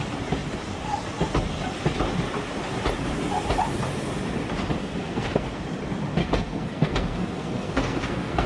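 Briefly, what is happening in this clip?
Railway passenger coaches rolling past close by, their wheels clicking and clattering over the rail joints in a steady run that eases off a little as the train goes by.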